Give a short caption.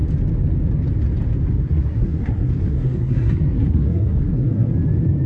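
Boeing 767-300ER airliner heard from the cabin on short final: a steady engine drone.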